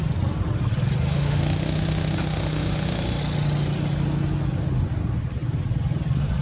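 Small motor scooter engine running steadily at low speed, heard from the pillion seat while riding, with a continuous low hum.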